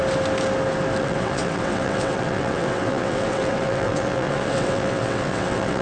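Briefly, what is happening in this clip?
Steady machine-shop hum with a constant mid-pitched whine.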